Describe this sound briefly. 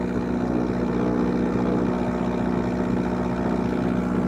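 Mitsubishi Delica L400 engine idling steadily, heard from inside the cab, with a few short sharp clicks.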